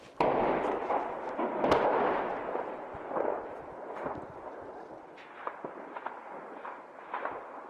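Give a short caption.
Gunfire and heavier blasts in urban combat: a running crackle of shots.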